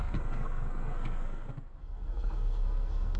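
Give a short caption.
Dashcam audio of the tail of a road crash.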